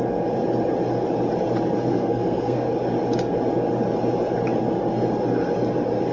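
Steady electrical and ventilation hum of the room, with a constant mid-pitched tone and a low drone, and a couple of faint clicks about halfway through.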